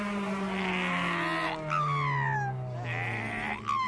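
Honda Civic Si engine heard from inside the cabin, its note falling steadily as the revs drop, with a sharp click or knock about halfway through and again at the very end.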